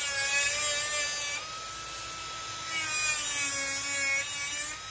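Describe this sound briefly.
Small cut-off tool with an abrasive wheel cutting metal mesh: a high whine that sags in pitch each time the wheel bites into the wires and picks up again between cuts.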